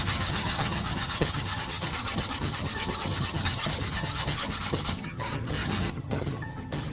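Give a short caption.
Hand sanding of the aluminium cylinder head gasket face of a Toyota 1ZZ engine, abrasive paper held flat and rubbed back and forth to clean the deck.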